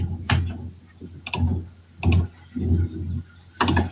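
Computer mouse clicking faintly, four times, a couple of them in quick double clicks.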